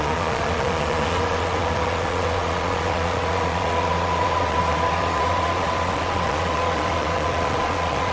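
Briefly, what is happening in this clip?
Steady engine and road drone heard from inside a vehicle's cabin while it cruises on a motorway, with a constant high whine over a low hum.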